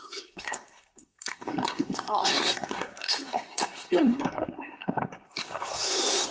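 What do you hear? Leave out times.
Close-up chewing and crunching of pork by several people eating with their hands, irregular wet mouth sounds and crunches.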